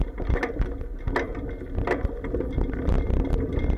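Riding noise of a bicycle as picked up through an action camera's waterproof housing mounted on the bike: a steady low rumble with frequent irregular clacks and knocks as the bike jolts over bumps in the road.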